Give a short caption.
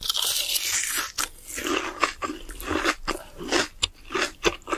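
A person eating close to the microphone: chewing with many quick, crunchy bites, in an irregular stream with a couple of short pauses.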